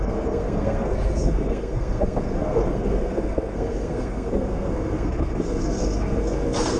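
Passenger train running at speed, heard from inside the carriage: a steady low rumble of wheels on rails, with a brief hiss near the end.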